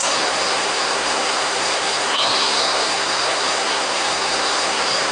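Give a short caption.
Steady, high, rapidly pulsing trill of an insect.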